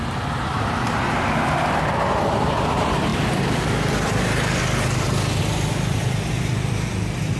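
A road vehicle driving past, its noise swelling over the first couple of seconds and fading away near the end, over a steady low rumble.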